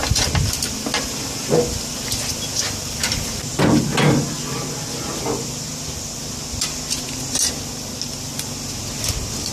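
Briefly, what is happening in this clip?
Metal tongs clinking and scraping against a wire smoker rack and a metal roasting tray, in scattered clicks and short clatters, as smoked salmon frames are lifted off the rack.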